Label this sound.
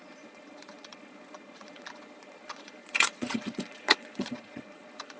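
dog chewing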